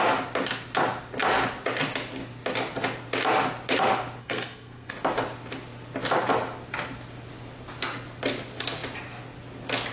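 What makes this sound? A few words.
ratchet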